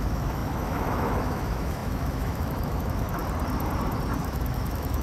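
Steady outdoor street ambience: an even low rumble and hiss with no distinct events.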